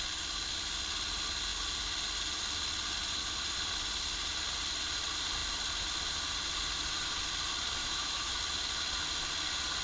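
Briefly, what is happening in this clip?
Toyota Estima Lucida turbodiesel minivan on the move, heard from beneath the car.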